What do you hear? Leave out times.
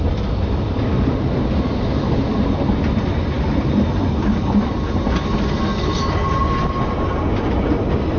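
Vintage Manx Electric Railway tramcar running along the track, heard from on board: a steady, loud rumble of the wheels on the rails.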